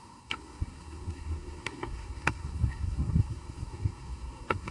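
Handling noise from a camera moved about in dry leaves: a low rumble with several sharp clicks and crackles, and a faint steady hum that comes and goes.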